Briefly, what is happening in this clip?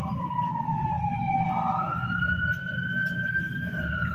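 A faint siren wailing slowly.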